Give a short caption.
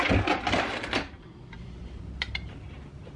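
Scattered clicks and scraping as a small metal tool pries and scrapes at the mud-caked steel housing and windings of an old electric motor, dried mud crumbling off.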